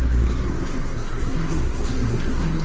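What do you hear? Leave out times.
Running aquarium filter: water trickling and dripping over a steady low hum.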